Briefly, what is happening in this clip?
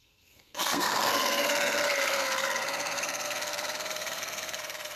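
Brushless electric motor of a radio-controlled snowmobile whining as it drives its track through deep snow, heard in several short clips cut together.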